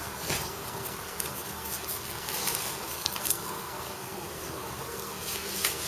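Hands rolling a scallion-filled sheet of dough into a log on a floured wooden board, giving soft rubbing and a few light taps over a steady low hum.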